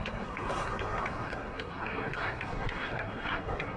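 Players' voices calling out across a football pitch during play, over a steady low rumble, with many short high chirps through the middle.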